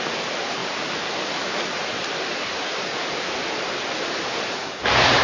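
Steady, even rustling hiss of grass and leaves along a path through dense undergrowth. It turns louder and deeper about five seconds in.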